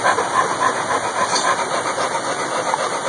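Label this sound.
dog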